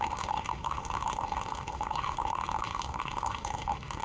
A kitchen counter in Chestnut Mountain, Georgia, USA - Cuppa
Does popping a pod of coffee into a Keurig coffee maker count as "brewing" coffee?